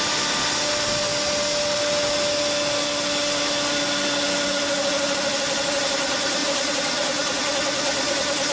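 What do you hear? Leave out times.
Chainsaw held in a guide frame running steadily as it cuts through a large log, with a steady whine.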